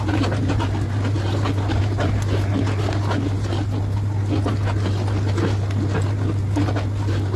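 Milk bubbling as it boils down in a large metal kadhai over a wood fire, with a long-handled spatula stirring and scraping the pan, under a steady low hum; one sharper scrape or knock near the end. This is the early reducing stage of making khoya, the milk still thin and steaming.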